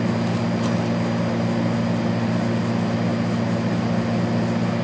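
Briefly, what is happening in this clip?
Steady low mechanical hum with a faint high-pitched whine over it, the level unchanging.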